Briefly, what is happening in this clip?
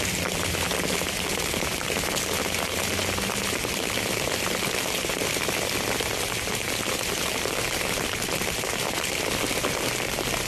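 Steady rain falling on a surface, a dense patter of individual drops over a constant hiss.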